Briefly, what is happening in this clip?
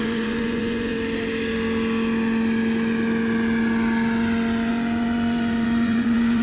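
Vario EC135 radio-controlled scale model helicopter running.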